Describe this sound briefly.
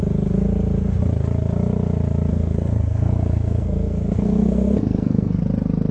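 Honda ATV's single-cylinder four-stroke engine running as the quad rides along a dirt trail.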